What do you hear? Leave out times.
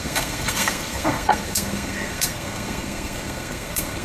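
Small twig fire crackling: scattered sharp pops at uneven intervals.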